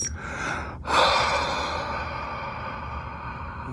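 One long, steady exhale blown into the mouthpiece of a handheld breathalyzer, starting about a second in and tailing off slowly over about three seconds.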